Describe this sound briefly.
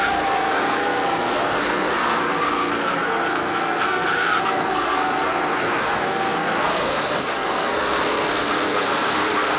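Racing kart's engine heard from on board at close range, running hard.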